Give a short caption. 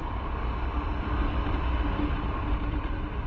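Motorcycle riding along.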